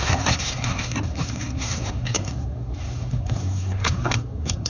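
Rustling and crinkling of clear plastic binder envelopes and paper bills being handled as the pages are turned, with a few light clicks in the second half.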